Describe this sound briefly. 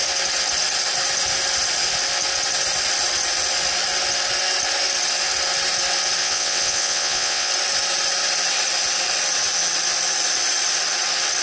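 A few knocks.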